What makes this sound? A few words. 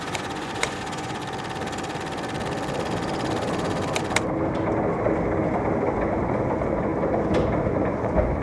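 machine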